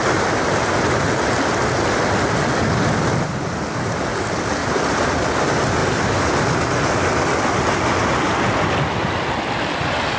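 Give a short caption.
Shallow river water rushing steadily over rocks and riffles. The sound shifts abruptly in level and tone a few times.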